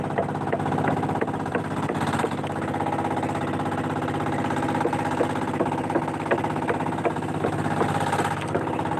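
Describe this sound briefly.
Small engine of an outrigger fishing boat running steadily under way, with a fast, regular knocking beat.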